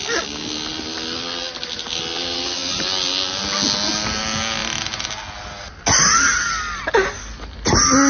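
Small petrol engine of a mini motorcycle buzzing steadily as it rides off along the pavement, with a rushing hiss. About five and a half seconds in, and again near the end, come two loud sounds that sweep up and down in pitch.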